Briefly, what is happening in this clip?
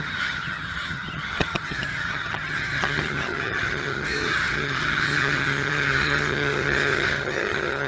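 A flock of American crows cawing over one another without pause, a dense chorus of many birds at once.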